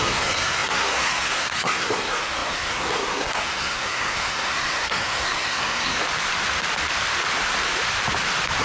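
Light rain falling on a creek's surface: a steady hiss with scattered sharp ticks of single drops.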